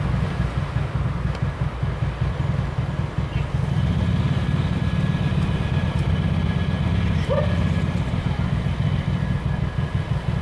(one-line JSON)
{"title": "Chuanfan Rd., Hengchun Township 恆春鎮 - On the coast", "date": "2018-04-23 06:38:00", "description": "On the coast, Sound of the waves, Birds sound, traffic sound, Dog barking\nZoom H2n MS+XY", "latitude": "21.93", "longitude": "120.82", "altitude": "5", "timezone": "Asia/Taipei"}